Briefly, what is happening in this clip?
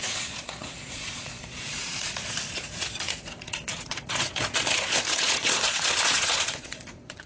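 A small plastic seasoning packet crinkling as it is handled and torn open, in irregular runs of crackling.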